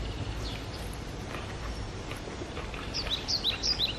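Small bird chirping: a few faint high chirps, then a quick run of short, high chirps, several a second, in the last second or so.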